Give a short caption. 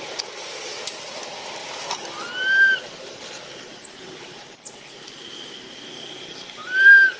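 Baby long-tailed macaque crying.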